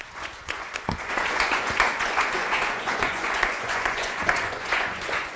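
Audience applauding, swelling over the first couple of seconds and slowly dying away near the end.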